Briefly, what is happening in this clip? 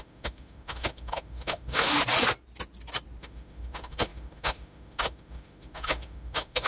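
Domestic knitting machine.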